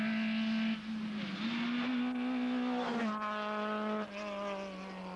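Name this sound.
rally car engine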